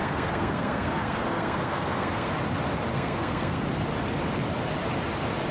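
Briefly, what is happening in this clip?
Steady outdoor rushing noise of wind and street traffic on the microphone, with no distinct event.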